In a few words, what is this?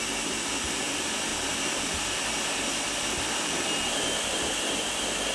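blender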